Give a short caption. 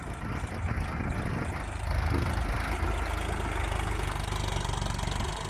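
Sonalika DI 47 RX tractor's diesel engine running under load as it pulls a fully loaded trolley of soil over rough dirt. The sound is steady and heavy.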